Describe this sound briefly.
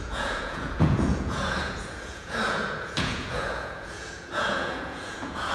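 A man breathing hard from exertion in a series of heavy exhalations.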